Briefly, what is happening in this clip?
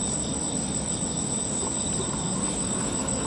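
Night insects calling in one steady, unbroken high-pitched tone over a low background hiss.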